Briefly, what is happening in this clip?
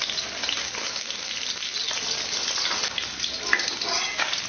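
Hot oil sizzling in a pan of frying tilapia.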